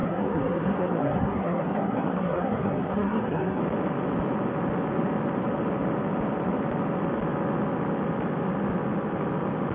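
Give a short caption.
Paramotor trike's two-stroke engine and propeller running at a steady cruise throttle, an even drone that holds the same level throughout.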